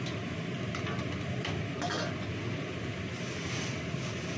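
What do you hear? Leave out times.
Kitchen handling at a sink: a few short clicks and knocks of dishes and utensils being moved.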